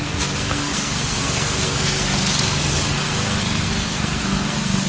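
Steady low hum of a running motor or engine, holding one pitch throughout.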